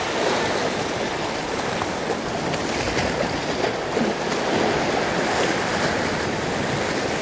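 Sea waves washing against shoreline rocks, an even rushing noise with no single loud event.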